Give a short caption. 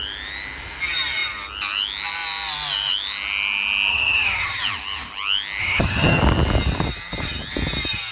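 Corded rotary tool with a wire wheel brushing rust off a rusty steel rake head: a scratchy, high whir whose motor pitch rises and falls again and again as the wheel is pressed on and eased off.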